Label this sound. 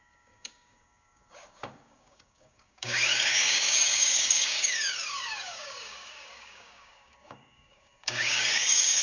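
miter saw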